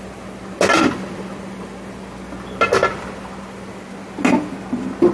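Metal ladle clinking and knocking against cooking pots in four short bursts, the loudest about a second in.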